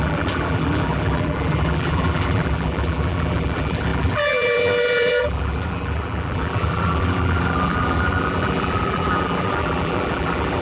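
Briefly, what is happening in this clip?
Bus diesel engine running steadily, heard from inside the cabin.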